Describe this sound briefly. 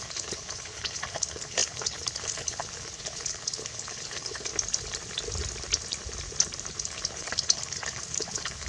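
Hot oil sizzling and crackling as battered fish pieces fry in a wok, a steady hiss full of fine pops.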